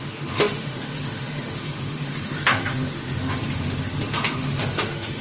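A steady rushing background noise with a low hum, broken by three light clicks.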